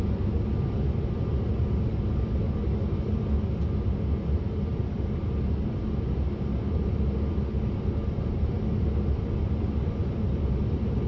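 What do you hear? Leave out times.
Steady cabin noise inside a Bombardier CRJ900 jet airliner during its descent: the rear-mounted turbofan engines and the airflow over the fuselage make a low, even drone with a faint steady whine on top.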